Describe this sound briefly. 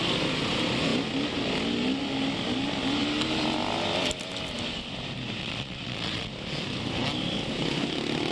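Several enduro dirt-bike engines revving and accelerating together in a pack, heard from on board one of the bikes.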